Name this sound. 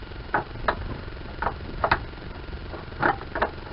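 fuse box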